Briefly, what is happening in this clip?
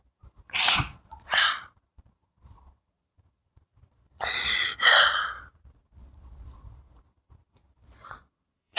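A person coughing in a series of short, harsh bursts with pauses between.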